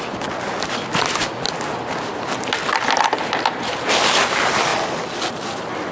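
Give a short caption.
Footsteps and small knocks and clicks of objects being handled at a lectern, over steady room noise.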